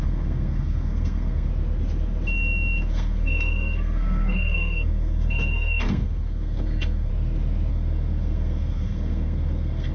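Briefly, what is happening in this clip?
A stationary tram, heard from inside, with the steady low hum of its onboard equipment.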